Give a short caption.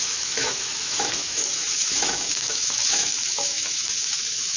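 Vegetables sizzling in ghee in a granite-coated pan as they are stirred, with irregular scraping strokes through the steady hiss.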